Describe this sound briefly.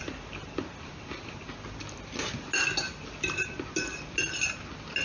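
Metal fork and spoon clinking and scraping against a dinner plate in irregular bursts of sharp, ringing clinks, with quieter pauses between them.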